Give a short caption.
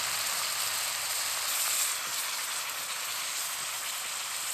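Lamb shank and vegetables frying in a hot cast-iron Dutch oven.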